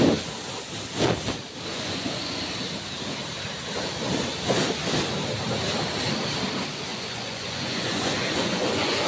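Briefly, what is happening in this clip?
Pressure washer jet spraying water onto a motorcycle's exhaust, footrests and spoked wheel: a loud, steady hiss of spray with spattering as the jet moves over metal and tyre.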